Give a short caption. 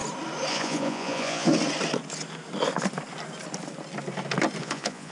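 Radio-controlled rock crawler truck driving over loose creek-bed stones.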